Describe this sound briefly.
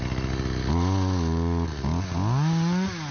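Echo CS-271T top-handle chainsaw's small two-stroke engine revved up to cut and dropped back to idle, over and over, about a dozen times, as it bucks small limbs into short pieces.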